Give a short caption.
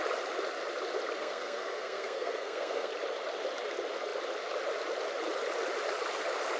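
Small creek flowing, a steady rush of running water.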